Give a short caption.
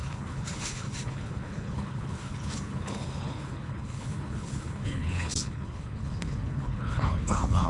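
Steady low rumble of outdoor background noise, with scattered light clicks and rustles from a landing net and fishing gear being handled.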